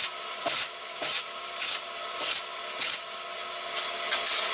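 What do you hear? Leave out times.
MIG welder arc-welding steel square tube.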